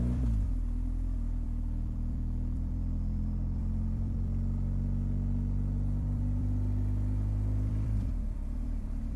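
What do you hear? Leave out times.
BMW R1250 GS's boxer twin engine running under load while riding, heard steadily throughout.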